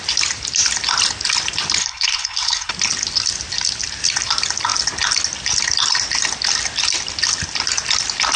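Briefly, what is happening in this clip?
A dog lapping water from a glass bowl: a continuous stream of quick, irregular wet clicks and splashes.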